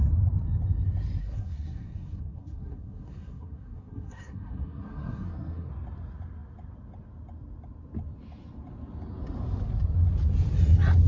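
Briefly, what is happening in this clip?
Taxi cabin rumble from the engine and road.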